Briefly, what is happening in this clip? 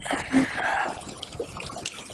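River water trickling and lapping around fallen logs.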